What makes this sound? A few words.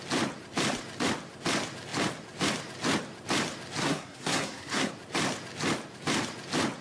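thuds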